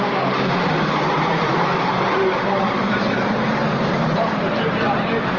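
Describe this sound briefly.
A pack of National Saloon Stock Cars racing, several engines running and revving together with tyres skidding through the bends. The sound stays steady and loud throughout.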